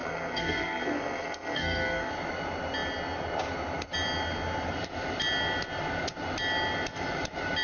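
A string of diesel locomotives rolling slowly past, engines running. Irregular sharp clicks from wheels over rail joints mix with a high tone that keeps coming on and off.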